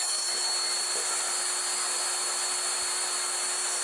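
Cordless drill running slowly and steadily, turning a gutted distributor shaft that drives the oil pump of a Ford 200 cu in six-cylinder engine to prime its oiling system. It eases off in the first second, then holds a steady, quieter hum.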